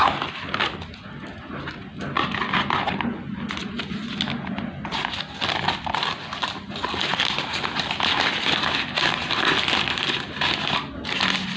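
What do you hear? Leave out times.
Crinkling and rustling of plastic being handled, with irregular clicks and taps.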